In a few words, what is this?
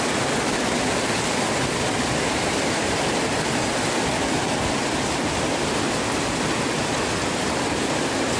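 ambient noise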